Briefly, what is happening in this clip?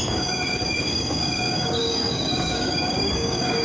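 Enoden train wheels squealing as the cars roll slowly round a tight curve.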